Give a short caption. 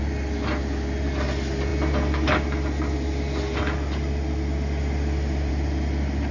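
Caterpillar tracked excavator's diesel engine running with a deep steady hum and a constant higher tone, its note stepping up and down as the hydraulics take load while the bucket moves earth.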